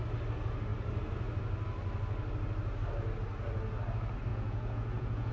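Steady low rumbling background noise with an even hiss above it, no distinct events; it cuts off abruptly at the very end.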